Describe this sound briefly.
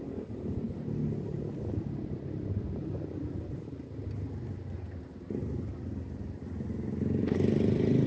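City street traffic: motor vehicles passing.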